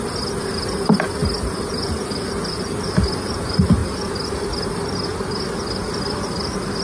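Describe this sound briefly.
Honey bees humming steadily at an open hive, with a high, evenly pulsed insect chirping going on throughout.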